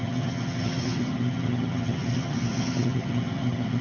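Bandsaw running steadily with an even hum, its blade cutting a small wooden lure body, with a light hiss of the cut about a second in and again near three seconds.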